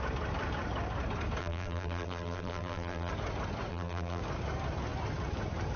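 John Deere 720 tractor's two-cylinder engine running past at a low, even beat.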